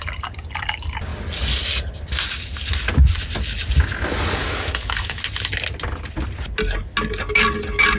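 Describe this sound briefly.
Hot water pouring from a stainless steel kettle into a mug.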